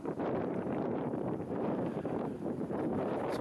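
Wind buffeting the microphone: a steady, rough rushing noise with no other sound standing out.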